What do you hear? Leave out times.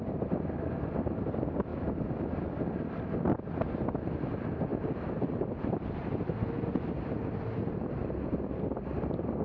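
Heavy wind buffeting the microphone on a Whaler motorboat running through choppy water.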